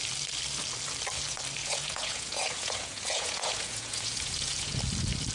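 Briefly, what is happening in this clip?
Cybister diving beetles frying in a steel wok, a steady sizzle full of many sharp pops and clicks, with a metal spatula stirring them in the pan.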